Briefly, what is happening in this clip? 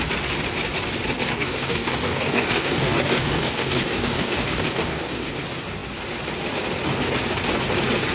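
Sonny's conveyor car wash tunnel running: Erie soft-cloth brushes spinning and scrubbing against a wet car amid water spray, over a low steady machinery hum.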